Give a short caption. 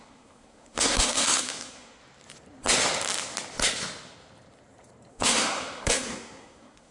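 Aerial fireworks going off in a long series of sharp bangs, each with a short fading tail.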